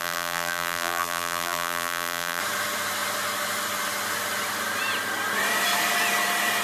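Hair dryer running steadily, blowing air into an inflatable toy's open valve. It switches off about six and a half seconds in.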